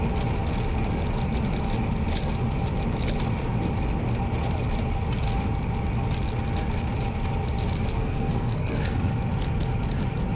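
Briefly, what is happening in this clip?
Wind rush and road noise from a bicycle ridden at speed, picked up by a camera mounted on the bike, with a steady hum and scattered light ticks over a heavy low rumble.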